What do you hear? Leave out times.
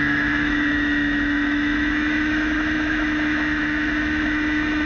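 Honda CBR1000RR sport bike's inline-four engine running hard on track, with wind rush.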